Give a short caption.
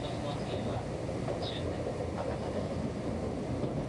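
Steady rumble and rush of a Kyushu Shinkansen bullet train heard from inside the passenger car at speed, over a low steady hum. A whine falls slowly in pitch through the first two-thirds as the train slows for its stop.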